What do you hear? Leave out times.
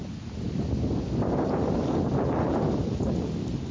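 Wind gusting with rustling leaves.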